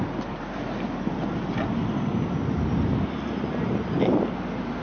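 Steady road-traffic noise from passing cars, with a short voice about four seconds in.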